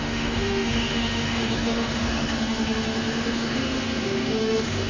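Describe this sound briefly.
Oxygen concentrator's piston air compressor running, uncovered: a steady mechanical hum on one constant low tone, with an airy hiss above it.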